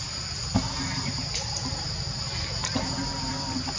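Steady high-pitched drone of forest insects, with a sharp knock a little under a second in and a few fainter knocks later.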